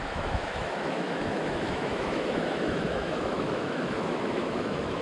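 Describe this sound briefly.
Shallow river running fast over rocks: a steady rush of water.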